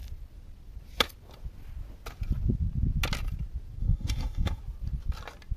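Metal spade digging into stony soil: several sharp chops and scrapes at irregular intervals, over a steady low rumble.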